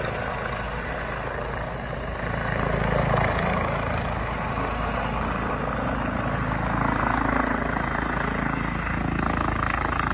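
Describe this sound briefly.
Air-ambulance helicopter coming in to land, with a steady, loud rotor and engine noise.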